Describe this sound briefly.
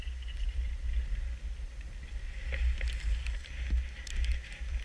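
Skis sliding over packed snow, a soft scraping hiss with scattered small ticks, over a steady low rumble of wind on the microphone.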